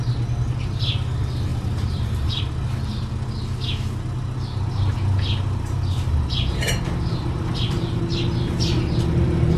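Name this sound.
bird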